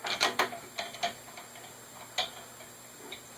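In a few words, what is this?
bar clamp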